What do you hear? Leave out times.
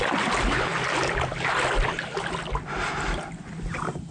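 Irregular rushing, splashy noise of water and wind that swells and fades, over a faint steady low hum.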